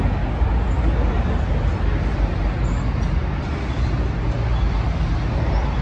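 Outdoor urban background noise: a steady low rumble with a fainter hiss.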